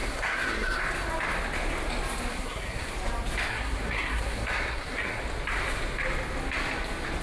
Daan Park Station, Taipei City - Walking into the station
Walking into the station
Sony PCM D50+ Soundman OKM II
27 April, 13:29